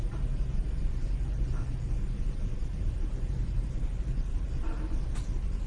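Bus engine running steadily with a low, even rumble, heard from inside the driver's cab as the bus is driven slowly. There is a brief click about five seconds in.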